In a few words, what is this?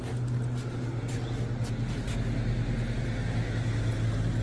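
vehicle engine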